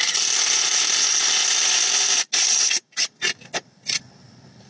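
Handheld power drill with a metal-cutting bit boring through a metal guitar scale-length ruler: a steady high drilling whine for about two and a half seconds, a brief stop, then several short bursts as the trigger is blipped.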